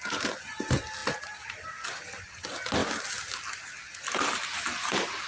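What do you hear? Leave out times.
Clear plastic wrap on a cardboard shipping box being cut and torn open by hand.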